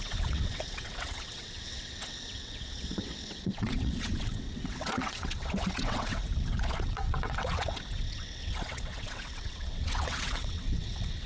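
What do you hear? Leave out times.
Shallow muddy paddy water sloshing and splashing in scattered bursts as hands dig and grope through the mud.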